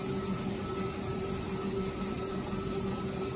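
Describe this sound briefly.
Toilet tissue and kitchen towel rewinding machine running with a steady high whine.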